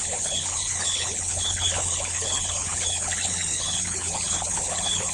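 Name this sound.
stream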